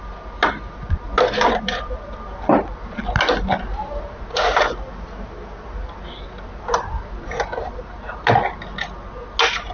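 About a dozen irregular clicks and knocks as a CRT TV's main circuit board chassis is handled and slid out of its plastic frame.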